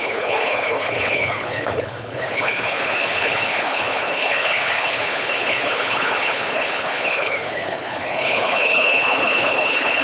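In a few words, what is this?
air blower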